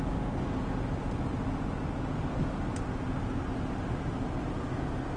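Steady drone of a car being driven at road speed, engine and tyre noise heard from inside the cabin. There is a single short high tick about three seconds in.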